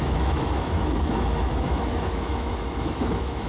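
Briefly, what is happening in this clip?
Running noise of an E233-7000 series electric commuter train heard inside the passenger car at speed: a steady rumble of wheels on rail under a steady hum, with a few sharp clicks along the way.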